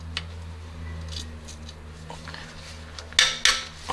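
Ratchet and socket working on an oil pan bolt: faint ticks, then two sharp metallic clicks close together about three and a half seconds in and another just before the end, over a steady low hum.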